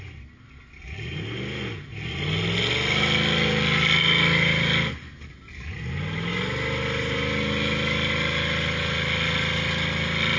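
Lifted Ford pickup's engine revving hard as its oversized Super Swamper mud tires spin through mud and sand. The throttle lifts briefly twice, near the start and about halfway, then holds high revs steadily to the end.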